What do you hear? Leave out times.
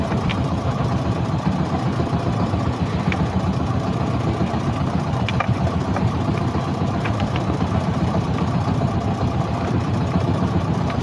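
Small fishing boat's engine running steadily, with a few faint clicks scattered through.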